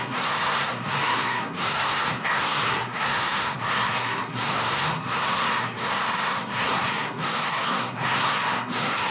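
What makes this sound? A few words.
weight machine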